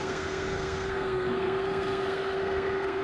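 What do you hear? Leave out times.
An engine running steadily at constant speed with an unchanging pitch.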